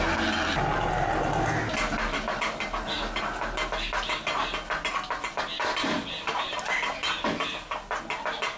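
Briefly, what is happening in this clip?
A wooden spatula stirring chopped onions and nuts around a metal kadai, making a quick, faint run of light clicks and scrapes against the pan.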